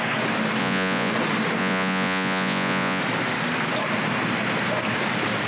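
Steady, even hiss of falling rain, with a faint low hum underneath.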